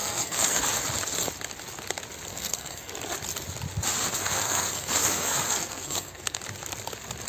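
Rain pattering on plastic grow bags and plant leaves, a steady crackling patter of fine ticks that swells and eases, with crinkling and rustling close to the microphone.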